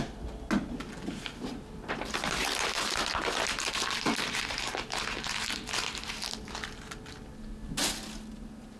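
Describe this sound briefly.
Paper being crumpled by hand into a ball.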